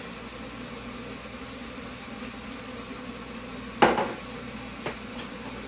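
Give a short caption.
Kitchen handling sounds: scattered knocks and clinks of a jar and spoon at a pot.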